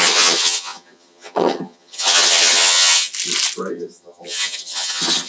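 A sheet of wax paper being handled and crinkled: several bursts of crackly rustling.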